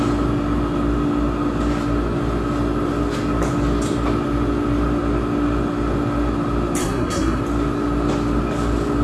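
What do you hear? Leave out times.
Metal kitchen utensils clinking against a plate and pan.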